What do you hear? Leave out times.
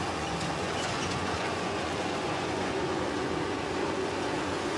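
Bobcat 773 skid-steer loader's diesel engine running steadily with a whining hydraulic note as it lifts and tips a load of tree branches into a dump truck bin.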